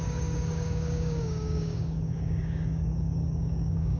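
Electric ducted fan of a Freewing BAe Hawk 70 mm RC jet (XRP 2200kv motor) whining in flight, over a low rumble. Its steady tones drop in pitch and fade about one and a half seconds in.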